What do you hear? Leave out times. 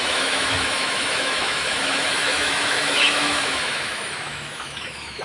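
Electric hand drill running.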